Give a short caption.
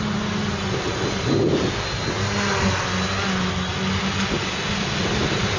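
HB7 CFo1 FPV multirotor's electric motors running with a steady buzz and a faint high whine.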